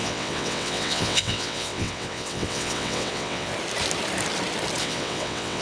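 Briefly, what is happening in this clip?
Mountain valley stream flowing with a steady, even rush of water.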